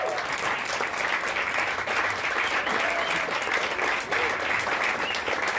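Small audience clapping steadily and densely.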